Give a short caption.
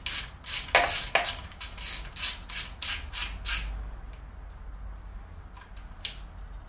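Hand screwdriver turning a steel screw into an aluminium thread.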